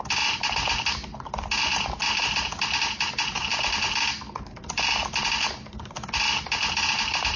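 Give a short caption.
Fast typing on an Acer Swift 3 laptop keyboard.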